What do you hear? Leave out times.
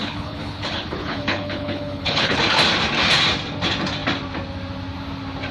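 A compact tracked excavator's engine runs steadily, with a hydraulic whine that comes and goes as the arm works.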